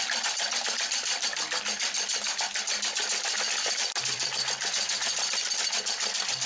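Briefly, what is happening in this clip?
Wire balloon whisk beating eggs in a glass bowl.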